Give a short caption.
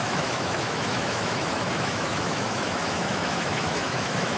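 Heavy rain falling steadily, a dense, even hiss of countless drops.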